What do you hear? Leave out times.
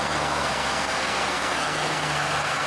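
A few clicks and a short whine.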